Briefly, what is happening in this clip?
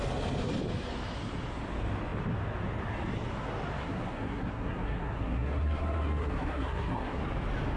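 City street traffic noise with a steady low rumble.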